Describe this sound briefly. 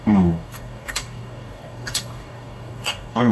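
Wet mouth clicks and lip smacks as food is sucked off the fingers.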